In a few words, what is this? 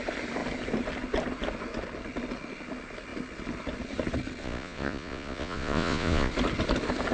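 bicycle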